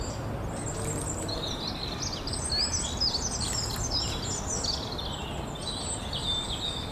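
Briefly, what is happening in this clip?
Many short, high-pitched bird chirps and peeps, coming thick and fast with a few louder bursts, over a steady low background noise.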